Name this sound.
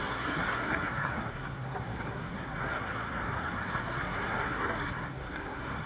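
waves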